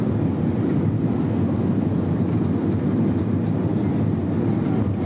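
Airbus A320 cabin noise on final descent: a steady, low hum of airflow and engines heard from inside the passenger cabin.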